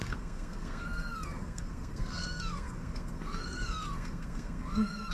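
Newborn kittens mewing: four high, thin, arching cries about a second and a half apart.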